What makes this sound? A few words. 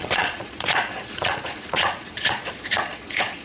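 knife chopping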